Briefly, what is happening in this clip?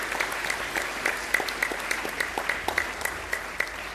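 An audience applauding.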